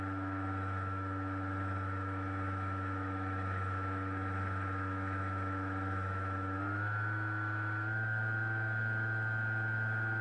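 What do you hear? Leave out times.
RC airplane's motor and propeller running steadily at cruise, heard close up from the onboard camera, with a constant whine. Late on, its pitch steps up slightly and it gets a little louder as the motor speeds up.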